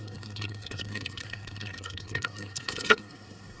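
Juice and pulp of hand-crushed Chardonnay grapes poured from a plastic container into a fine metal mesh strainer, with irregular splashing and dripping. A steady low hum lies underneath, and there is one sharper click about three seconds in.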